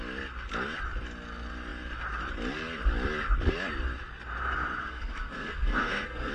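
Dirt bike engine revving up and falling back again and again as the throttle is opened and closed, its pitch climbing and dropping about eight to ten times.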